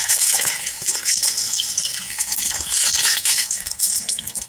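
Water gushing out of the mouth of a clay pot fish trap and splashing into a wicker basket, with uneven surges and short splashes.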